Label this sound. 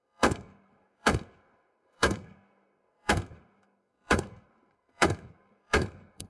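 rifle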